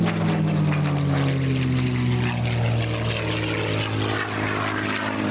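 P-51D Mustang's Packard Merlin V-12 engine and propeller running at high power as the fighter passes and pulls up into a climb. The engine note falls steadily in pitch as it draws away.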